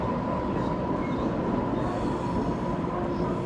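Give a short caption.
Daewoo-built TRA EMU500-series electric multiple unit running along the track, its wheels rumbling steadily on the rails, with a steady high tone over the rumble.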